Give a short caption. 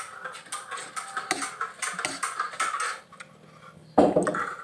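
Close-miked eating sounds: a metal spoon clinks and scrapes in a ceramic bowl of oatmeal, with many small taps, and there is chewing and slurping in between.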